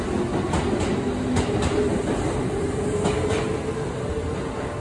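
Kintetsu electric train pulling out past the platform: traction motors whining, rising slowly in pitch as it gathers speed, with wheels clicking over the rail joints.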